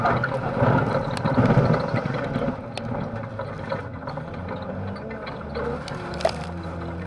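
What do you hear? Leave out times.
In-cabin sound of an autocross car racing on dirt: the engine revs rise and fall through the gears, under a constant rattle and banging of the body and roll cage over the rough track.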